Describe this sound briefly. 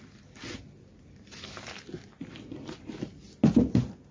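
Gloved hands handling a velvet drawstring pouch and a cardboard brush-set box: faint rustling with scattered soft knocks at irregular times.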